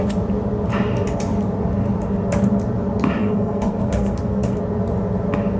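Keys clicking on a computer keyboard: a few short, irregular bursts of typing, over a steady low hum.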